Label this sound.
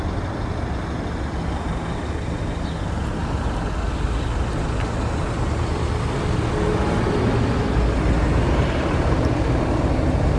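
car engine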